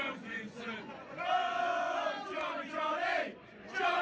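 Football supporters chanting together in unison, with a long drawn-out note about midway through.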